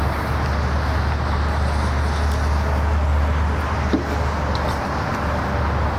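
Steady low rumble of outdoor background noise, with a single light knock about four seconds in.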